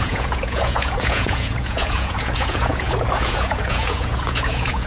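Wet cement being spread and smoothed with a miniature toy shovel: soft wet scraping with scattered small clicks and dabs, over a steady low hum.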